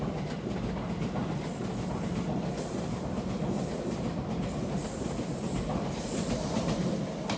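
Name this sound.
train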